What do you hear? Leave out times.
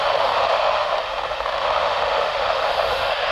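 AM radio of a National Radicame C-R3 radio-camera hissing with steady static through its small speaker as the tuning wheel is turned off a station.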